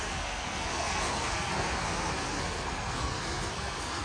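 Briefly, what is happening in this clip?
Wind buffeting the microphone, a fluctuating low rumble over a steady rushing background.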